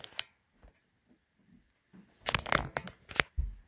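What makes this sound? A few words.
handling noise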